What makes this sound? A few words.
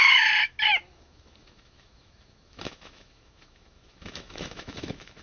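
rooster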